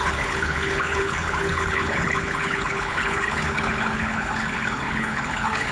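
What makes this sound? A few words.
water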